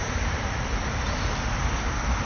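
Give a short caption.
Crickets singing steadily in the grass, a constant high note, over a low background rumble.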